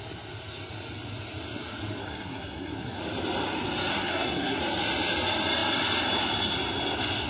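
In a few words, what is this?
airplane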